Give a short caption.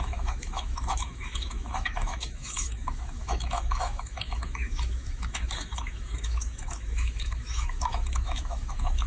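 Baby macaque chewing and smacking on peeled lychee flesh: a continuous run of small clicks and smacks, over a steady low hum.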